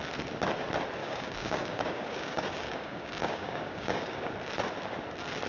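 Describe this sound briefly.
Fireworks and firecrackers going off all over a city: a dense, unbroken din of bangs.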